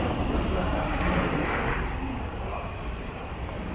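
A car passing on a city street, its noise swelling over the first two seconds and then easing off.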